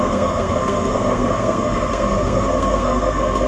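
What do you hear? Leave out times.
Ice cream machine running with a steady mechanical hum.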